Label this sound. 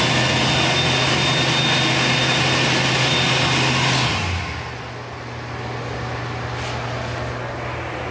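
hand dryer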